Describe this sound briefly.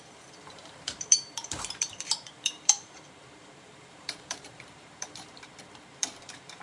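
Metal kitchen utensils, a ladle and strainer, clinking and scraping against a stainless-steel stockpot in several bursts of clatter.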